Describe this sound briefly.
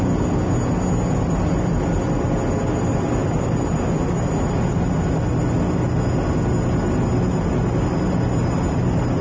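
Tug boat's engines and machinery running with a steady low drone, with a faint high whine above it.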